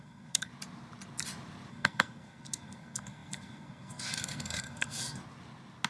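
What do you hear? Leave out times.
Irregular computer mouse clicks and keyboard key presses, a dozen or so sharp separate clicks.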